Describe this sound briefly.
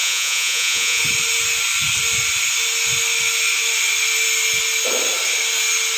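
An electric motor running steadily.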